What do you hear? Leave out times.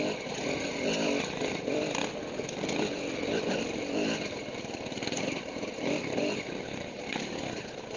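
Dirt bike engine running under riding load, its pitch rising and falling again and again as the throttle is worked.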